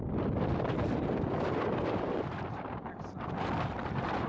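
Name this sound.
wind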